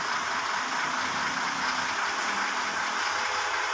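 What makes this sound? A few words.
wheel loader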